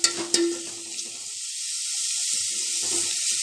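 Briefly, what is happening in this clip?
Sliced onions and curry leaves sizzling in hot oil in a metal pot, sautéing toward the translucent stage.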